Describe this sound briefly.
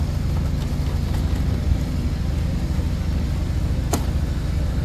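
Steady low hum of running machinery.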